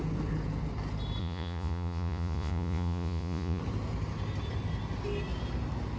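Hyundai crawler excavator's diesel engine running steadily, with passing road traffic mixed in. A few brief, faint high-pitched beeps come about a second in and again near the end.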